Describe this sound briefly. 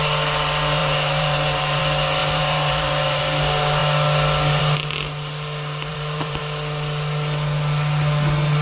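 Handheld Rapid Release therapy device buzzing with a steady, very fast vibration while pressed against the neck and upper back.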